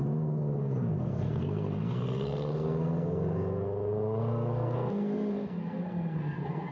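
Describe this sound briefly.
Nissan S13 Silvia drift car's four-cylinder engine revving up and falling off again and again as the car slides sideways.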